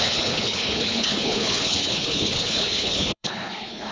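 Small whole brinjals frying in hot oil in a steel pan, sizzling with a steady hiss. The sound breaks off abruptly just before the end and comes back much quieter.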